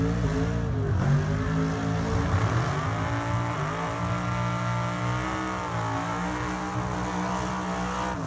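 Drag race car engine held at high revs through a burnout, tyres spinning in smoke. The engine climbs at first, holds a steady high pitch for several seconds, then drops off and cuts out near the end.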